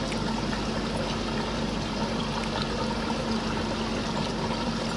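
Steady rush of running water, with a low steady hum under it.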